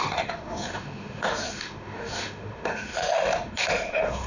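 Spoon clinking and scraping against a mixer-grinder jar as thick ground rice-and-urad-dal batter is emptied into a glass bowl: several sharp clinks and scrapes, the loudest a little past three seconds in.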